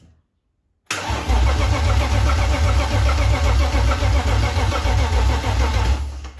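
Starter motor cranking a BMW M52B30 straight-six stroker engine with its spark plugs in but no coil packs, so it turns over without firing, building compression with an even rhythm. Cranking starts about a second in and stops shortly before the end. It sounds healthy, with good compression and without the knocking noise.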